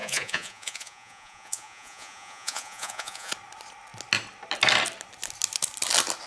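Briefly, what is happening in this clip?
Foil Pokémon booster pack wrapper crinkled and torn open by hand, in repeated bursts of crackling and tearing.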